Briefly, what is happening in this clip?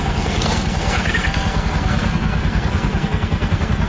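Single-cylinder motorcycle engine idling steadily.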